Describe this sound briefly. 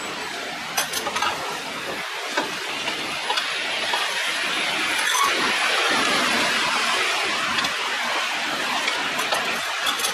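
Keys jangling and a few small metallic clicks as a rider readies a parked motorcycle, over a steady background hiss.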